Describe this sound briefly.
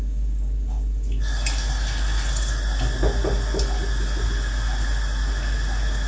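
Marinated chicken pieces sizzling in hot oil in a large non-stick pan.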